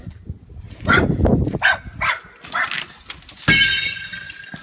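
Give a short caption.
A dog barking and yelping repeatedly in short calls.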